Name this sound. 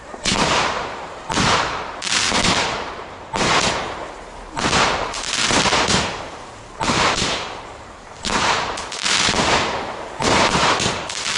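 firework cake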